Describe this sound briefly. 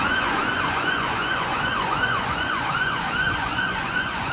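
UK ambulance siren on a Fiat Ducato ambulance responding to an emergency call: a falling wail switches to a fast, repeating yelp that slowly fades as the vehicle moves away.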